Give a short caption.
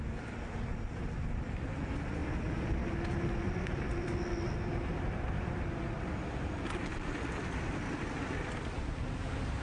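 A bicycle rolling along a paved path: a steady rush of wind on the microphone and tyre noise, with a faint whine that rises and falls early on.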